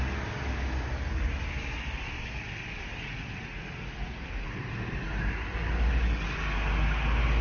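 Traffic on a wet city street: steady tyre hiss with the low rumble of passing engines, and a heavier rumble building from about five and a half seconds in.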